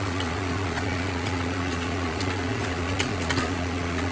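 Keys being typed on a computer keyboard, a few faint irregular clicks, as a Wi-Fi password is entered. Under them runs a steady low hum.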